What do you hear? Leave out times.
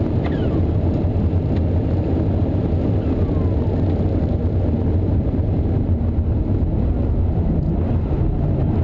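Cabin sound of the RUF CTR 'Yellow Bird's' twin-turbo flat-six under hard racing acceleration. The engine note climbs through the revs and falls back at each gear change, over a heavy, steady drone.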